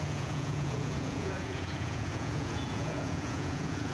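Muddy floodwater in a swollen seasonal river rushing and churning white over a broken concrete ledge: a loud, steady rush with a low steady hum underneath.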